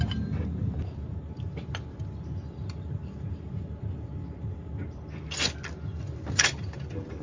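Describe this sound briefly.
Rusty scrap metal clanking and clinking as pieces in a scrap pile are shifted and a metal pipe is pulled out.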